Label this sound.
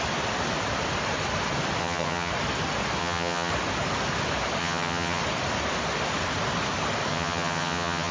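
river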